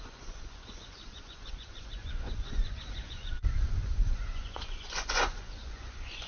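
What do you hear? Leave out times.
Birds calling over low wind rumble on the microphone.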